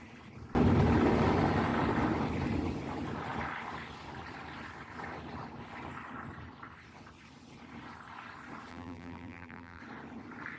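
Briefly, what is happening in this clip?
Passenger train running along the track, heard from inside the carriage at an open window: a steady rushing of wheels, rail and wind.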